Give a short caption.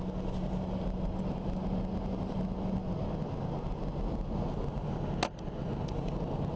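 Car driving, heard from inside the cabin.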